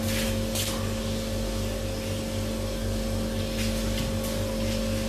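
Steady low electrical hum of a few fixed tones, with a few faint brief swishes.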